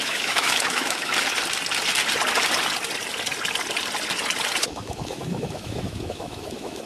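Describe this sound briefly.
A stream of water pouring from a pipe into a tank crowded with koi, splashing steadily.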